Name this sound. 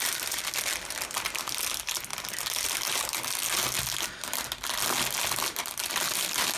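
plastic packaging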